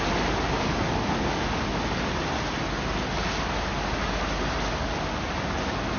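Steady rush of wind and sea water from a moving coastal ship under way, over a low rumble.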